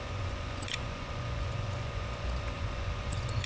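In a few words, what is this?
computer mouse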